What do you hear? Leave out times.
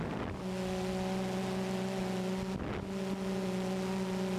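Multirotor camera drone's electric motors and propellers buzzing steadily.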